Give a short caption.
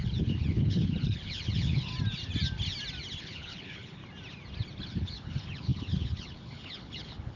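Many birds chirping and chattering at once in a dense, continuous chorus.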